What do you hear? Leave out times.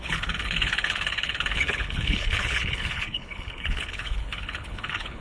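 Bicycle and handheld camera rattling as the bike rolls over a rough surface: a fast, continuous metallic chatter, with a few low bumps.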